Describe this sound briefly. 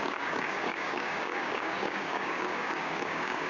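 A large audience of legislators applauding in a standing ovation.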